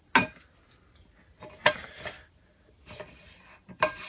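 About five sharp plastic clicks and knocks, spread out with quiet between them, from the lid and straw of a 40-ounce insulated tumbler being handled and taken apart.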